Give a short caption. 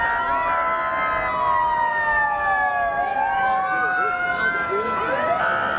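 Police car sirens from sheriff's patrol vehicles at the head of a parade, several wails overlapping, each tone sliding up and down.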